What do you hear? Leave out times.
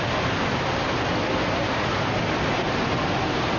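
Steady, even wash of crowd noise from a busy shopping mall: many people's indistinct voices blending into one unbroken hiss-like murmur.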